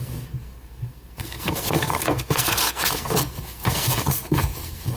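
Paper pages of a booklet being turned and handled: a quick run of rustles and flaps that starts about one and a half seconds in and dies away near the end.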